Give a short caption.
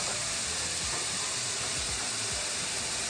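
Ground pork and sliced onions sizzling steadily in a frying pan.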